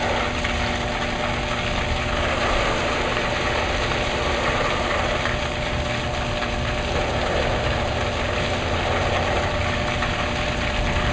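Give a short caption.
A rain simulator running at a 12-inch-per-hour rainfall intensity.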